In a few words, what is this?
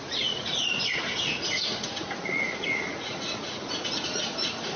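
ambience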